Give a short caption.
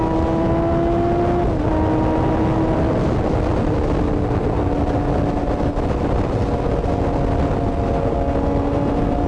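Sport-bike engine pulling at highway speed under heavy wind rush on the helmet microphone.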